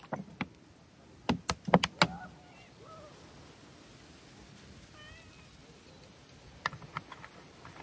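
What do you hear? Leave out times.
Cats meowing.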